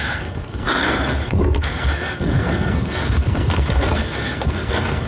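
A mountain biker breathing hard while riding, with one loud exhale about half a second in. Under it runs a low rumble of tyres on a dirt trail and wind on the mic, with a few sharp clicks and rattles from the bike.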